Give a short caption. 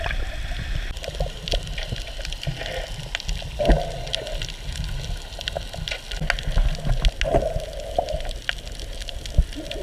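Sound heard underwater through a GoPro camera's microphone: a low wash of water with recurring soft swells and scattered small clicks and knocks.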